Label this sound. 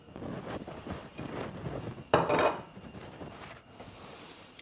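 bottle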